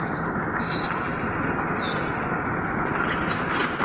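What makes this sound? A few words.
traffic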